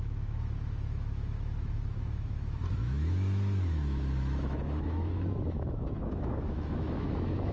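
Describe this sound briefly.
A motor vehicle on the move: a steady engine drone with road noise.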